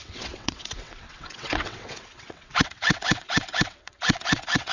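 Airsoft rifle firing two rapid full-auto bursts, about eight shots a second, each about a second long with a short gap between, starting nearly three seconds in. Before them, a few faint scattered ticks and rustles.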